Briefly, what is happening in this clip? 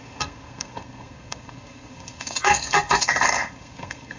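A small plastic Christmas ball ornament dropping and clattering.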